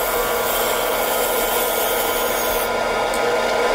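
Steady, even hiss of workshop machinery as a wood lathe spins a large bowl.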